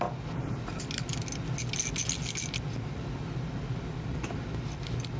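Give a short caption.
Small metal parts and tools clicking, rattling and scraping as a CA-glued lag bolt is turned into a wooden handle with a socket.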